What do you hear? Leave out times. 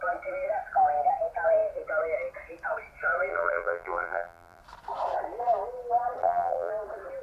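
A distant amateur radio operator's voice on single-sideband from a small HF receiver's speaker on the 20-metre band, thin and narrow-band over a faint hiss.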